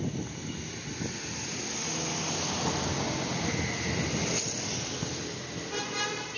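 City street traffic: a motor vehicle passes close by, its engine and tyre noise swelling to a peak in the middle and fading. A brief high-pitched whine comes in near the end.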